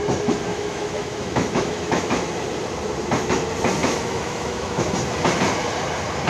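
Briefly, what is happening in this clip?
Electric commuter train cars rolling past, their wheels clacking over rail joints in repeated pairs and small groups, over a steady electric hum.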